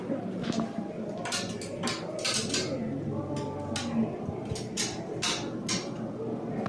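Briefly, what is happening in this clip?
Ceiling fan with a glass light globe spinning up from a start.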